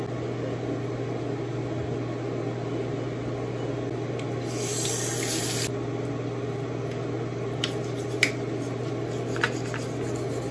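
Steady low hum with a hiss over it, in a small tiled room. A short sharp hiss comes about four and a half seconds in, and a few light clicks near the end.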